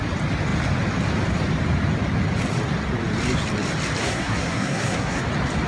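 Steady low rumbling outdoor background noise, even in level throughout.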